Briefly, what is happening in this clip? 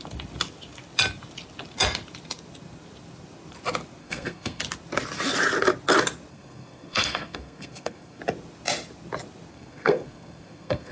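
Small handling sounds at the table.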